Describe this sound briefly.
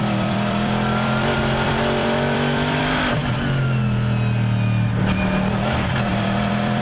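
Mercedes-Benz SLS AMG GT3's 6.2-litre V8 racing engine heard from inside the cockpit at racing speed: its pitch climbs in each gear and falls back at each shift, several times.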